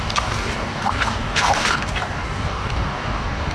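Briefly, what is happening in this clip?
Water splashing in and around a landing net holding a freshly caught fish in shallow river water: a run of short splashes.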